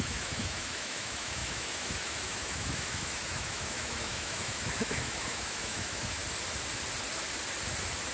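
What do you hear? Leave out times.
Steady rush of a waterfall: water pouring down a rock face into a pool.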